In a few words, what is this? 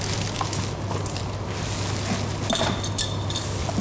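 cat toy bell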